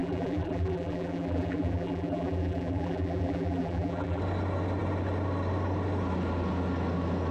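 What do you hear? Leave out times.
Schramm water-well drilling rig's Caterpillar 3406 diesel engine running at a steady speed: a constant low hum.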